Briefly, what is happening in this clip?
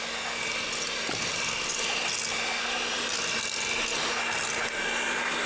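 Electric hand mixer switched on and running steadily, its beaters working thick choux pastry dough as a freshly added egg is beaten in.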